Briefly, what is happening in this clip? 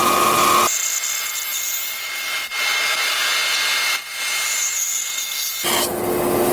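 JET band saw running, its blade cutting through a glued-up wood block fed against the fence.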